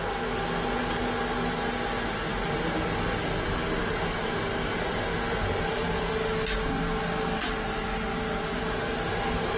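Kidemet 2000 traction elevator travelling down, heard from inside the cab: a steady hum of the moving car, with two sharp clicks about a second apart near the end.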